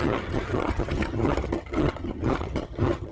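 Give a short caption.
Close-miked chewing of crushed ice: a fast, unbroken run of crisp crunches and crackles as mouthfuls are bitten.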